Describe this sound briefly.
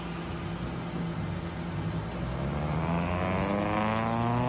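A vehicle engine running steadily at a low pitch.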